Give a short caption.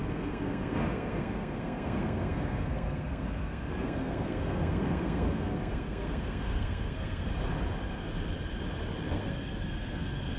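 Kyiv metro train arriving at the platform: a loud, steady low rumble of the train running in from the tunnel.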